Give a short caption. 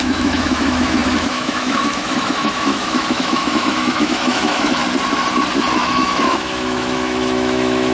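Homemade Arduino robotic lawnmower running.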